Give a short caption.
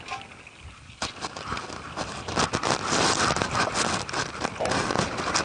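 A steel shovel digging into packed soil and buried debris.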